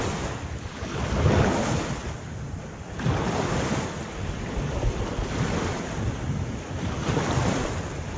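Small waves washing at the shoreline, swelling and easing every couple of seconds, with wind buffeting the microphone.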